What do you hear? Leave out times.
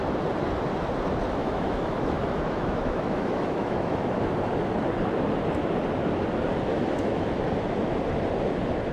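Outdoor wind buffeting the microphone in irregular deep gusts over a steady rushing hiss.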